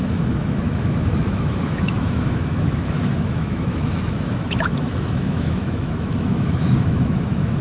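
Shallow water sloshing around a handled eel, with a few small drips and splashes, two close together near the end, over a steady low rumble.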